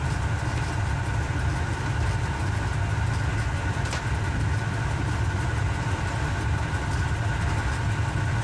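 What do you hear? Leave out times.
Y1 railcar's Volvo diesel engines running steadily under way, with wheel-on-rail noise, heard inside the driver's cab: a steady low rumble with a faint higher whine.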